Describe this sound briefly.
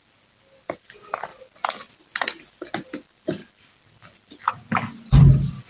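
Domestic turkeys pecking and tearing at a crate of sprouted wheatgrass.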